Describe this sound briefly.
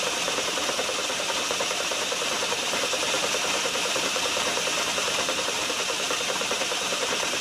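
Metal lathe running steadily with its four-jaw chuck spinning, as a small boring bar is fed into a drilled hole to square out and flatten its tapered bottom.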